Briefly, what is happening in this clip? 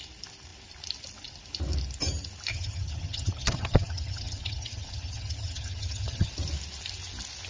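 Rice-flour-coated surmai (king mackerel) slices shallow-frying in hot oil in a pan: steady sizzling with dense crackling pops.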